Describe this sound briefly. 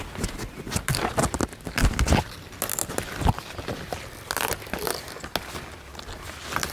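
Kohlrabi leaf stalks being snapped and torn off the bulb by hand, a string of irregular crisp snaps with leafy rustling between them.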